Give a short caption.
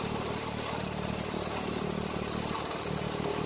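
Bridgeport Series 1 CNC milling machine running.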